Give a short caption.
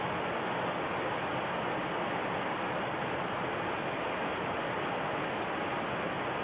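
Steady, even rushing noise on the flight deck of a Boeing 727 jet in flight, the constant cockpit noise of the jet at speed.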